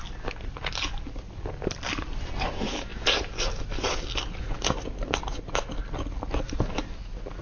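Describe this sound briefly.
Close-miked biting and chewing of a chocolate-coated cake roll: the chocolate coating cracks and crunches in many crisp little snaps between softer chewing.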